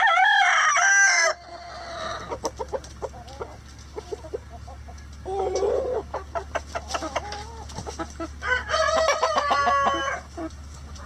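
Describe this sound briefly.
Backyard chickens clucking.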